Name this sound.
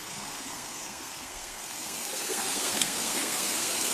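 stream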